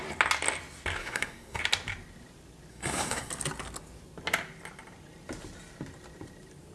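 Cardboard jigsaw puzzle pieces clattering and rustling as handfuls are scooped from the box and spread across a tabletop, in bursts of quick clicks, the last clatter about two-thirds through, then fainter.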